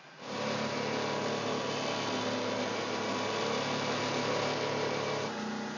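Motor patrol boat under way at speed: a steady engine hum under the rush of water and wind. Near the end it drops slightly in level and sounds more enclosed, as heard from inside the boat's cabin.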